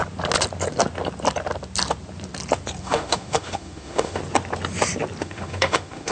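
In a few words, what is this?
eating noodles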